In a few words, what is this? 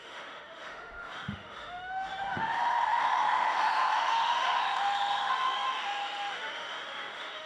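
applause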